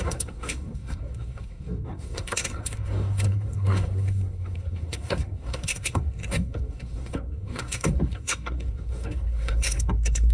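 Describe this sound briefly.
Ratchet wrench with an 18 mm socket clicking in irregular runs as it turns the crankshaft pulley bolt by hand, turning the engine over to walk the stretch-fit A/C belt onto its pulley.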